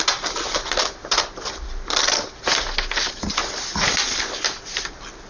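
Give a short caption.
Scissors cutting through a sheet of paper: a run of faint, short, irregular snips.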